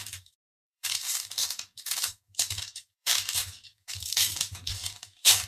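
Foil wrapper of a Pokémon trading card booster pack crinkling and tearing as it is worked open by hand, in a run of irregular bursts. The pack is hard to tear open.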